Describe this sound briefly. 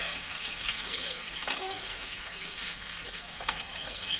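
Capsicum, tomato and green chillies sizzling steadily in hot oil in a metal wok.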